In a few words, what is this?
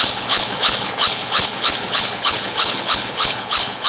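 airsoft gun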